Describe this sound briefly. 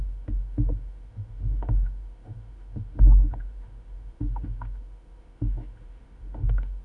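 Water slapping and sloshing against a kayak hull, with irregular low knocks and sharp clicks from handling on board.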